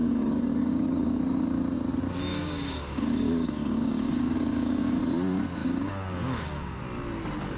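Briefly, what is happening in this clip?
Off-road motorcycle engine being ridden hard, its pitch rising and falling again and again as the throttle is opened and closed and the gears change.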